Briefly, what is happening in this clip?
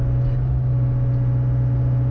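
Hyundai excavator's diesel engine running steadily at full throttle, heard from inside the cab, while the boom swings the grapple saw. A few faint ticks sound over the steady drone.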